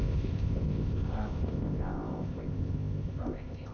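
Wind buffeting the microphone, a steady low rumble, with a few faint falling calls about a second in and again about two seconds in.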